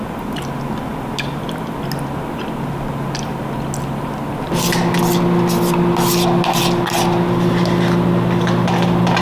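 Plastic spoon scraping and clicking in a plastic cup of soup, with eating sounds; the clicks grow frequent about halfway through, when a steady low hum also comes in.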